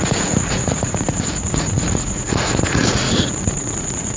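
Small sharp clicks and taps as fingers press smartphone flex-cable connectors onto their sockets on the mainboard and handle the plastic parts: a quick run of them in the first second or so and a few more about three seconds in.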